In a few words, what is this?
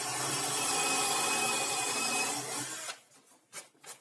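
cordless drill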